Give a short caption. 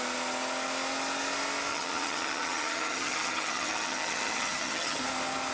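Sports car engines at full throttle in a run of separate clips. First a car accelerates hard through the gears.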